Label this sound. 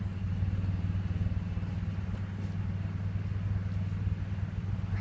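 machine hum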